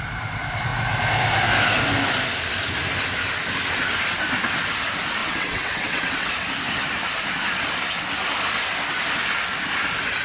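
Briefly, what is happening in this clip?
AGE-30 diesel-electric locomotive approaching at speed.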